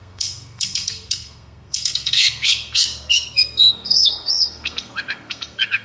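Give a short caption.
Long-tailed shrike (cendet) singing hard: loud, fast strings of harsh chattering notes and squawks.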